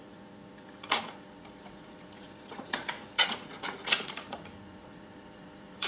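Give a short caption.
Light, irregular metallic clicks and small clusters of clinks as warp threads are drawn through the slots of a loom reed, a few at a time. A faint steady hum runs underneath.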